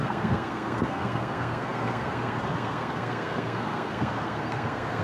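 Outdoor ambience: a steady wash of distant road traffic, with wind gusting on the camcorder microphone in short low thumps every second or so.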